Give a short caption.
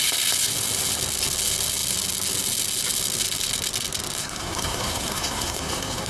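High-voltage arc from a flyback transformer driven by a 24-volt ZVS driver, sizzling with a steady hiss and crackle as it burns into a galvanized wire and throws off sparks.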